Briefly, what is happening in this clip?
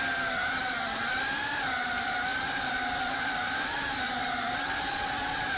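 FPV quadcopter's brushless motors and propellers whining steadily, the pitch wavering gently up and down as the throttle changes, heard up close from the camera mounted on the drone.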